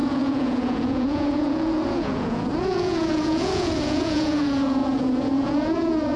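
8-inch FPV quadcopter's Hyperlite 2807.5 brushless motors spinning two-bladed MasterAirscrew 8x4.5 props: a loud, buzzy drone whine whose pitch swings up and down with the throttle, with several quick rises in the second half. Heard from on board the craft.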